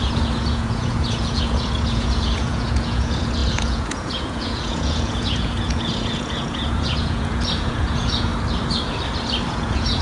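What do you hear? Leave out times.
Domestic cat purring while being stroked.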